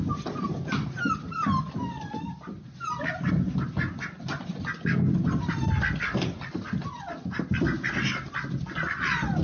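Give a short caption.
Ducks quacking and calling over and over while border collie puppies chase them, with puppy yips and scuffling in the straw.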